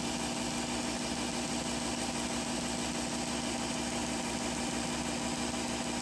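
Work Sharp knife sharpener with the Ken Onion blade grinding attachment, its electric motor and abrasive belt running with a steady, even hum.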